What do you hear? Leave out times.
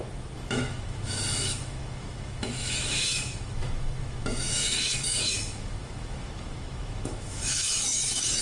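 T10 steel wakizashi blade scraped in repeated strokes across a fine-grit whetstone, about five gritty hissing passes, the last two longer and louder. The point is being sharpened, blending its grind into the straight edge.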